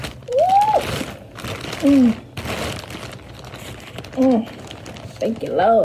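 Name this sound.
food handling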